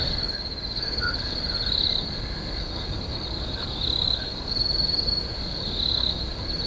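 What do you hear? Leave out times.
Crickets chirping.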